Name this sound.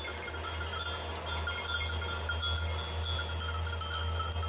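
animal bells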